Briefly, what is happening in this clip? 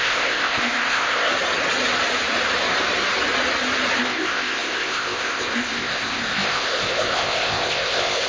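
Steady rush of water flowing through an underground tunnel.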